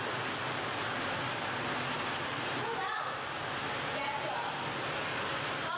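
A steady rush of background noise, with faint voices talking from about halfway through.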